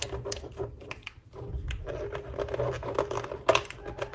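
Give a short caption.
Clear plastic blister tray crinkling and crackling as it is flexed and small figure parts are pried out of it, with frequent sharp clicks.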